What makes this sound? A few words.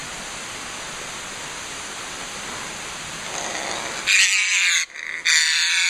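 parrot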